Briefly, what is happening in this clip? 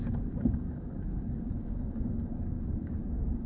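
Car engine idling, heard from inside the cabin.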